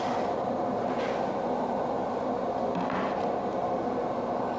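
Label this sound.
boring machine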